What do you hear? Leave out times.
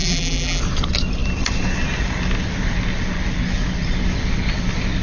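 Rod-and-reel handling noises as a lure is worked from a bass boat.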